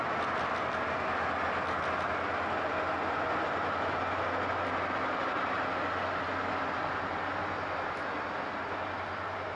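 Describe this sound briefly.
Two-car diesel railcar train passing on the line, its engine running and wheels rolling on the rails.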